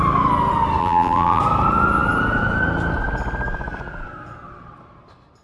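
A siren wailing over a deep rumble, its pitch sliding down and then back up once. It fades out over the last couple of seconds.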